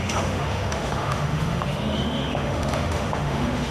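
Outdoor park ambience: indistinct voices of people nearby, with sharp irregular clicks like footsteps on hard paving.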